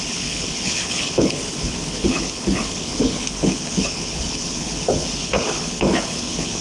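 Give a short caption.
Sliced onions frying in oil in a nonstick frying pan with a steady sizzling hiss.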